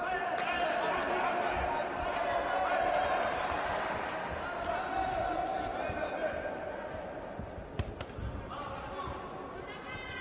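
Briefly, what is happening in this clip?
Boxing arena crowd shouting and cheering, swelling and dropping in waves, with repeated dull thuds from the action in the ring.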